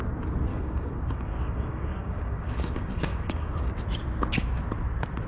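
Tennis rally: a tennis ball struck by rackets and bouncing, heard as a string of sharp knocks, the loudest about three and four and a half seconds in, over a steady low rumble.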